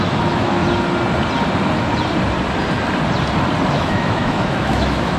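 Steady rushing of river water flowing over rocks, with faint short chirps over it.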